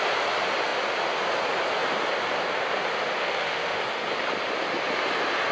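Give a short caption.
Ocean surf breaking and washing onto a beach.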